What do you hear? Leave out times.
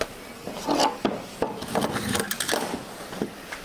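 Wooden stretcher frame with linen canvas being handled, turned over and set down on a table: a series of irregular wooden knocks and clatters, with the canvas rubbing.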